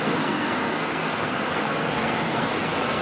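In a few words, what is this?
aircraft engine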